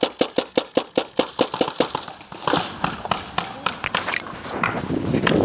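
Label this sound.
paintball marker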